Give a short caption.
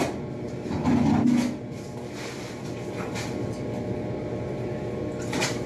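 Tile-setting work: a few sharp knocks and scrapes of hand tools and tile, over a steady background noise.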